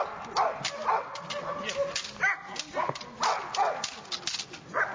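A protection-trained dog gripping a helper's padded bite suit, giving repeated short high yips and whines that fall in pitch, with sharp knocks and slaps from the struggle.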